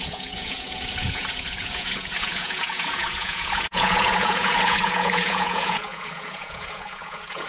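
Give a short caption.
Water rushing steadily.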